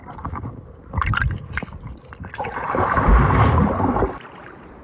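Water gurgling and sloshing over a phone's microphone dipped underwater, with scattered clicks. It swells to its loudest about three to four seconds in, then drops away suddenly.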